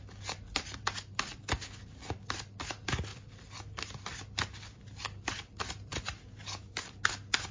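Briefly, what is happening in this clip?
Albano-Waite tarot deck shuffled overhand between the hands: a continuous run of quick, irregular card snaps and slides.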